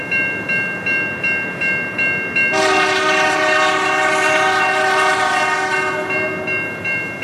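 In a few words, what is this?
train horn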